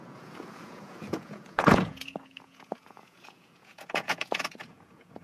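A single thump about two seconds in, followed by a short low hum, then a quick run of sharp clicks a couple of seconds later, from a car's interior controls and trim being handled.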